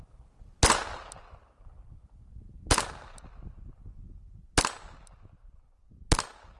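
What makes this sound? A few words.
pistol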